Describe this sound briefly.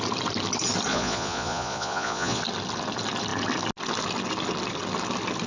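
Chicken simmering and sizzling in gravy in a metal kadai, a steady hiss with bubbling, with occasional short clinks and scrapes of a metal spatula against the pan.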